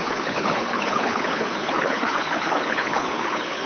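River current rushing and gurgling steadily over rocks and submerged logs in a shallow riffle.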